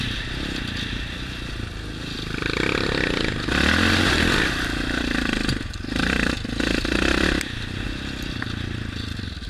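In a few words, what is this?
ATV engine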